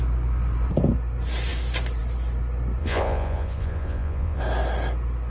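A man breathing hard in four forceful breaths from the strain of a long hand-gripper hold, with a light knock about half a second in and a steady low hum underneath.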